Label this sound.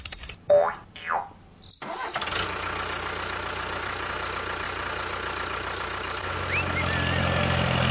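engine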